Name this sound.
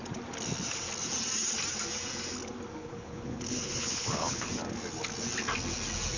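boat engine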